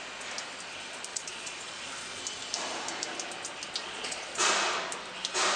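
Water leaking in thin streams from the open end of a large flanged steel pipe, falling and splashing as many small drips over a steady hiss of running water. It grows louder about four and a half seconds in.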